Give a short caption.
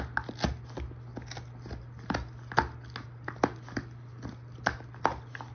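German shorthaired pointer gnawing a beef soup bone, with scattered cracks and crunches of teeth on bone.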